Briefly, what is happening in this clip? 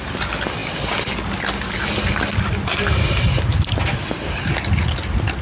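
A cat eating dry kibble off concrete: scattered faint crunches and clicks as it chews.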